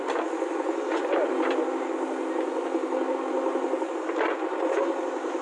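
JCB 3DX backhoe loader's diesel engine running steadily while the backhoe arm works the bucket, with a few sharp knocks scattered through, a group of three about a second in and two more near the end.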